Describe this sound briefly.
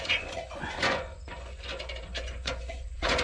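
Aluminium extension ladder clanking and creaking as someone climbs it: footsteps and knocks on the metal rungs, some with a short metallic ring, over a steady low rumble.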